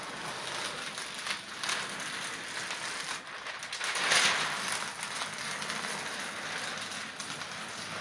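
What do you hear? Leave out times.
Clear protective plastic film being peeled off a flat-screen TV, crackling and rustling as it comes away.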